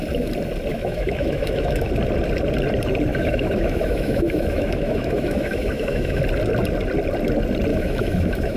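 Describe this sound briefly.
Muffled underwater ambience heard through a GoPro's waterproof housing: a steady, low rush of moving water, with a few faint clicks.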